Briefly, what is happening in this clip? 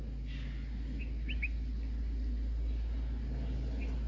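Red-whiskered bulbuls calling at the nest.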